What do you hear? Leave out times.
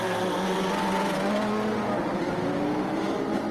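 Engines of several open-wheel single-seater race cars running at low speed as they move slowly past in a queue, their notes overlapping.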